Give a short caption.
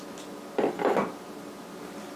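A glass measuring cup knocking and tapping against the rim of a plastic mixing bowl as flour is tipped into it.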